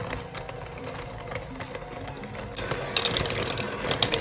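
KitchenAid electric hand mixer running, its beaters working chunks of butter and sugar in a bowl: a steady motor whine with rattling and scraping from the beaters, getting louder about three seconds in.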